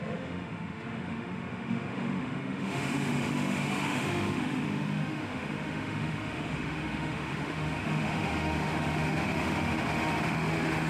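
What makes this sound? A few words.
bus engine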